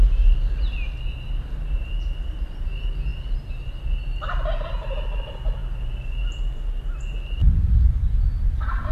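Wild turkey gobbling twice, about four seconds apart, with a steady high trill behind it.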